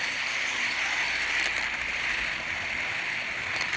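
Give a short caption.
Steady, loud whirring of an HO scale model train's motor and wheels running on the track, picked up by a camera riding on the train.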